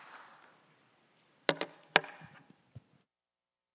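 Applause dying away, then three sharp knocks close together about two seconds in and a lighter one a second later, before the sound cuts out to dead silence.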